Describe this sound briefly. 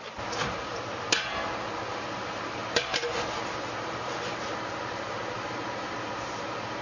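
Kitchen handling sounds of cut puffball mushroom pieces on a plastic cutting board.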